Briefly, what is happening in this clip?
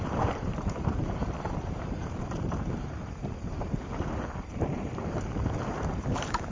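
Enduro mountain bike riding down a dirt trail, heard from a camera on the bike or rider.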